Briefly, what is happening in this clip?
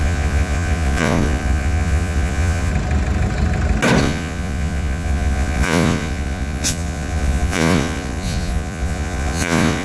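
Escort Hydra 14 crane's engine running steadily.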